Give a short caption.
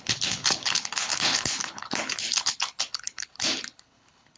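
Kinder Joy egg packaging handled by hand: the plastic foil wrapper and seal crinkling and being peeled or torn open, in four bursts with quieter pauses between.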